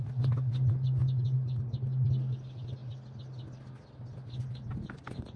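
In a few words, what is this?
birds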